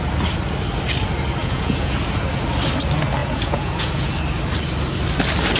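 Insects trilling steadily in two unbroken high-pitched tones over a low outdoor hiss, with a few faint ticks from dry leaves being scuffed.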